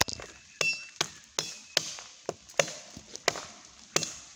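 Tramontina machete chopping thin sticks: a quick, irregular series of about ten sharp chops, roughly two a second, several with a brief metallic ring from the blade.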